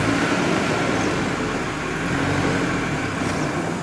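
A motor vehicle's engine running steadily: a low hum under a wash of noise.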